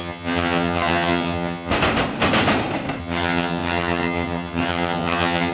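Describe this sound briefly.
Norfolk Southern intermodal freight train rolling past close by: wheels of the trailer flatcars and double-stack container cars rumbling and clacking rapidly over the rail joints.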